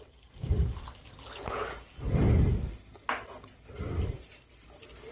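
Water poured from a cup into a pan of thick vegetable gravy: faint splashing and dripping in a few short spells, the strongest about halfway through, with a couple of light clicks.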